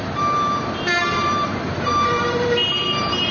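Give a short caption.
Heavy trailer truck reversing slowly.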